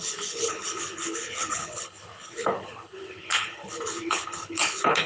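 Rolling pin rolling out paratha dough on a stone counter: a soft, steady rubbing, broken by a few sharp knocks of the pin, the loudest a little before the end.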